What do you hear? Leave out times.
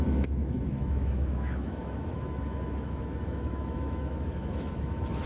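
Steady cabin drone of an aircraft in flight.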